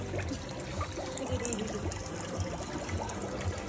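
Water trickling and pouring steadily in a shallow fish-spa pool.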